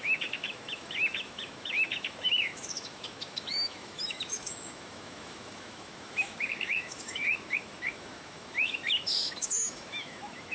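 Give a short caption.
Small songbirds chirping and trilling in quick high phrases, with short pauses between them: a birdsong ambience track.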